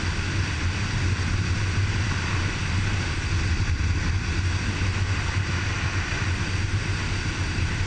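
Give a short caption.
Kawasaki KLR650's single-cylinder four-stroke engine running steadily at road speed, mixed with wind and road noise.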